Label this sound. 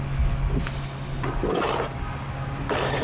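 kitchen utensils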